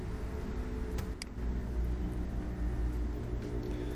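A steady low rumble, like a motor vehicle's engine running, with a single sharp click a little over a second in.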